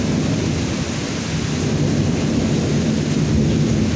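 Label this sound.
thunder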